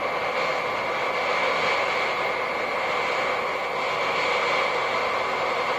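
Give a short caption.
Boeing 707's Pratt & Whitney JT3D turbofan engines running at low power as the jet taxis: a steady high whine over a constant rushing roar.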